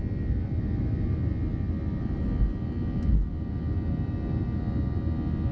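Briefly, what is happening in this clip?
Cabin noise inside a Boeing 737-800 during its takeoff roll and climb-out.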